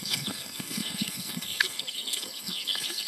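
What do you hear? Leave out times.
Domestic hen clucking to her brood of young chicks.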